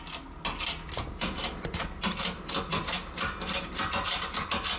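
Shop press pushing a solid spherical bearing into the bore of a suspension spindle, which is a snug, roughly 2-thou press fit. It gives a rapid, uneven run of sharp mechanical clicks, about four or five a second.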